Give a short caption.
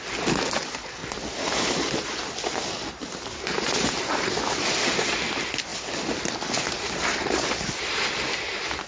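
Tall dry weeds and brush rustling and crackling against clothing and the camera as people push through on foot, with footsteps.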